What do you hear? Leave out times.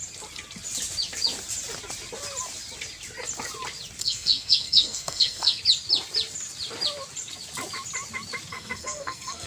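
Chickens clucking.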